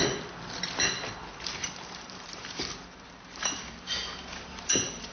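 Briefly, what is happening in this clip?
Chrome-vanadium steel L-type socket wrenches clinking against one another as they are handled. The clinks are sharp and ringing, irregular, and some come in quick runs of two or three.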